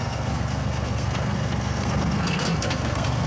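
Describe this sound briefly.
Kubota tractor's diesel engine idling steadily, with scattered clinks and knocks from a logging chain being wrapped around a log.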